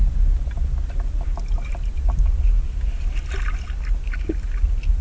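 Steady low rumble around a boat sitting on the water, with light water sounds and scattered faint clicks.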